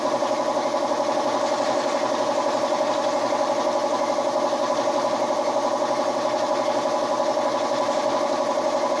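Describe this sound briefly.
A motor running at a constant speed, an unchanging steady hum that does not rise, fall or stop.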